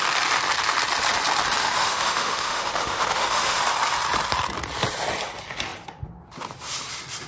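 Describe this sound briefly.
Dried lentils poured from a plastic bag through a rolled paper funnel into a glass jar.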